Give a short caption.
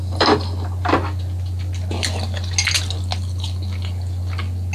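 Close-miked eating sounds: chewing of baked salmon, with scattered wet clicks and small crackles.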